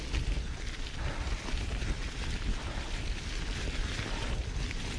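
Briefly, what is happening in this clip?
Wind rushing over the microphone, with tyres rolling and rumbling over a leaf-covered dirt trail as a rigid steel Marin Muirwoods bike descends at speed.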